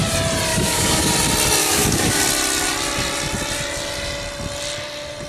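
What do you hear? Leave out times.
Radio-controlled Cessna 337 Skymaster model plane in flight: a steady propeller drone whose pitch drifts up and down as it passes and flies away.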